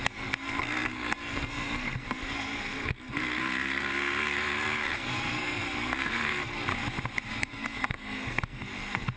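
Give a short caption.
Yamaha sport ATV engine heard from the rider's seat, revving up and falling back over and over as it is ridden hard along a dirt trail, with steady wind and trail noise over the mounted camera.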